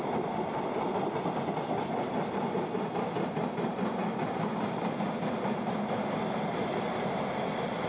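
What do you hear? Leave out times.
Freight train's container flatcars rolling past at speed, wheels running over the rails in a continuous rumble.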